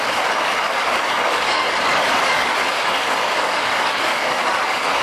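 Steady, dense clatter of cast-iron sprues, gates and runners tumbling inside a Didion rotary sprue crusher drum and sliding off its feed chute into the drum.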